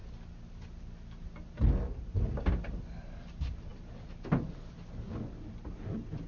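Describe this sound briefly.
Scattered knocks and clatters from hands-on work on the truck during brake bleeding.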